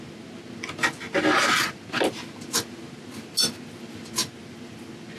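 A sheet of gessoed watercolour paper slid and turned on a tabletop with a brief scraping rustle about one and a half seconds in, followed by a few sharp clicks and taps of handling, the loudest about three and a half seconds in.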